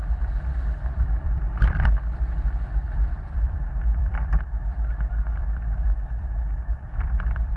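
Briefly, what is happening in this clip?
Onboard road and wind rumble of a small eco-marathon car coasting with its motor switched off: a steady, low, noisy rumble of tyres and body with no motor note.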